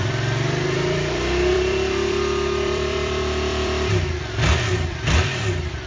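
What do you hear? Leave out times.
2015 Yamaha MT-07's parallel-twin engine on its standard exhaust, idling steadily.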